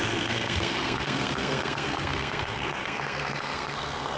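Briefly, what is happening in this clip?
The twelve 10 cc OS model engines of a 1:10 scale Dornier Do X RC flying boat run together in a steady propeller drone as the model flies.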